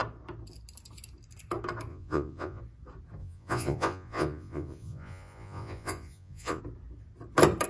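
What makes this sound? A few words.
locking pliers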